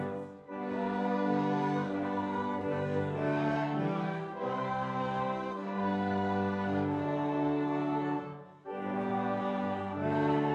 The Vicarage, Vicarage Ln, Kirkby Stephen, UK - Choir Practice
Kirkby Stephen church choir rehearsal. Pearl MS-8 mic and SD MicPre 10t. Part of a set of sounds recorded and mixed by Dan Fox into a sound mosaic of the Westmorland Dales.
England, United Kingdom, 16 May 2022